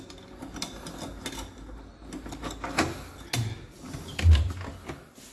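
Key rattling and clicking in a door lock as it is worked, with a sharp click about three seconds in. A low thump about four and a half seconds in, the loudest sound, as the lever handle is pressed and the door pushed.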